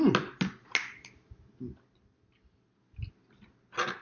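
Close eating sounds: sharp mouth smacks and clicks while chewing a bite of steak, with a brief voiced sound at the start. A metal fork clinks on the plate near the end.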